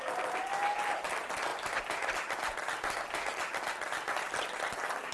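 Audience applauding, many hand claps blending into a steady patter.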